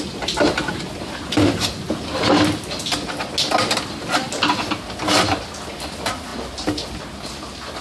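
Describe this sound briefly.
Scattered clicks, clinks and knocks of metal parts handled on a workbench: a car radio head unit and its sheet-metal mounting sleeve being fitted together.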